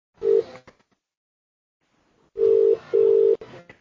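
Telephone ringback tone: a steady low beep at about 400 Hz, a short one near the start, then a pair of beeps close together about two and a half seconds in. There is a brief louder sound at the very end.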